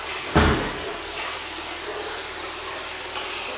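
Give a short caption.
Hot-spring water running into an indoor wooden bath, a steady splashing trickle with scattered drips.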